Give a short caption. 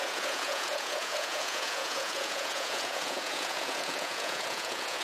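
Model trains running on the layout's track: a steady rumble of wheels and motors on the rails.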